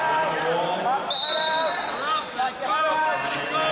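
Overlapping voices of coaches and spectators calling out in a large, echoing gym hall.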